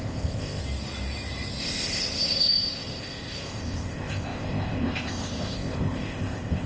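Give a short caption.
Intermodal freight train of flatcars carrying highway trailers rolling past, a steady rumble and rattle of wheels on rail.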